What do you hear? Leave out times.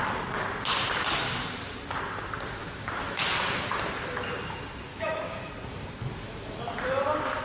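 Table tennis ball repeatedly clicking off the rackets and the table in quick rallies, with voices in the hall between points.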